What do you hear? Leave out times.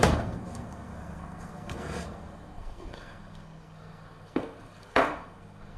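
An oven door opening with a rattling scrape as the baking tray is drawn out.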